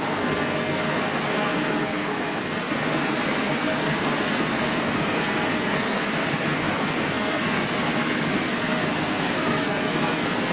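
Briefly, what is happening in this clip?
Web offset rotary printing presses running.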